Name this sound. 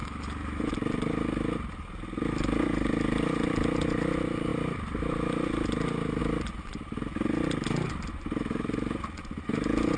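dirt bike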